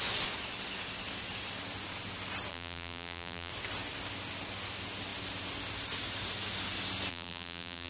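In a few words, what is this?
insects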